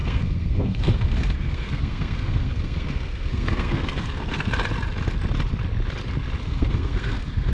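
Mountain bike descending a rough, rocky downhill trail at speed: wind buffeting the microphone as a steady low rumble, with repeated knocks and clatter of tyres and bike over rocks.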